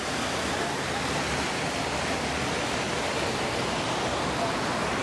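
Steady splashing of a plaza fountain's rows of water jets falling onto wet paving, a loud even rush of water.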